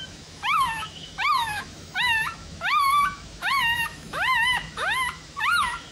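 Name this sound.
puppy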